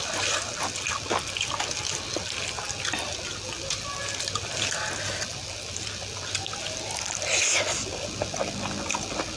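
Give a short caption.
Wet chewing and lip-smacking of rice and dal eaten by hand: a steady run of short wet clicks and smacks.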